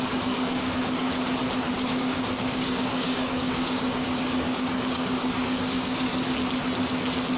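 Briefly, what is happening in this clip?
Gentle rain: an even, steady hiss of falling rain, with a steady low tone held underneath.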